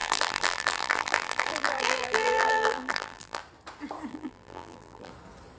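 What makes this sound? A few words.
clapping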